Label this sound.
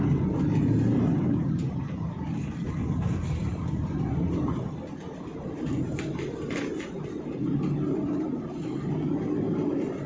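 car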